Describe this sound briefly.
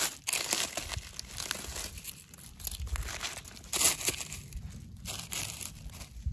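Dry fallen leaves and twigs on the forest floor crackling and rustling in irregular bursts as they are brushed and trodden close to the microphone.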